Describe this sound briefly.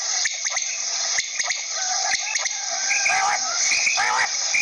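Quail calling: repeated short notes that rise and fall, coming in runs over a steady hiss.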